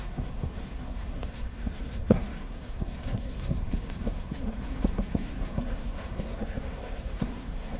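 Dry-erase marker writing on a whiteboard: a run of faint, short squeaky strokes.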